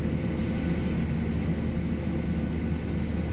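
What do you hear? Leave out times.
Steady drone of a jet airliner heard from inside the cabin in flight: engine and airflow noise, even and unbroken.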